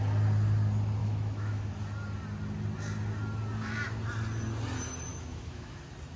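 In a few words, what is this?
vehicle engine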